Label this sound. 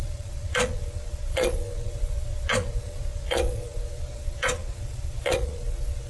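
pendulum clock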